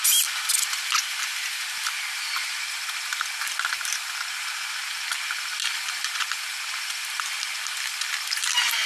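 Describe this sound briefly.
Workbench handling sounds played back at high speed: a scatter of quick, high-pitched clicks and knocks from wooden blocks and tools being moved, with short chirping squeaks over a steady hiss.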